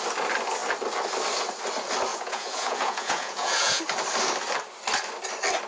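Bumping, knocking and scraping of a person squeezing his body into a refrigerator's plastic interior, with clothes rustling against its walls.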